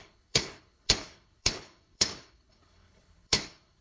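Ball-peen hammer striking a steel bearing driver, tapping a new bearing down into an NP231 transfer case housing. Five sharp metallic strikes come about two a second, each with a short ring, then a pause and one more.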